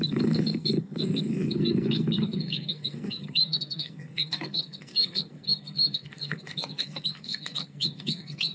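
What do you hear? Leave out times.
Ducklings peeping in quick high calls.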